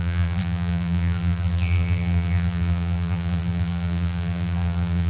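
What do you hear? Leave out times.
Outdoor background with a steady low rumble.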